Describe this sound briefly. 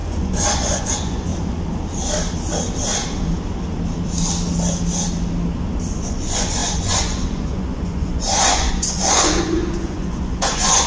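Pencil drawing on paper: light, scratchy strokes that come and go irregularly, over a low steady room hum.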